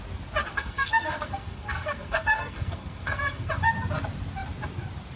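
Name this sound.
gymnastics bar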